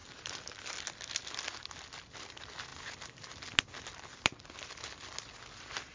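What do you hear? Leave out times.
Crinkling and rustling of a small packet or wrapper being worked open by hand, with a few sharp snaps scattered through.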